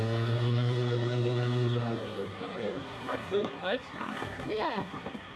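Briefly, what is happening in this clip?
Children and adults talking and calling indistinctly while playing in snow, with wind noise on the microphone.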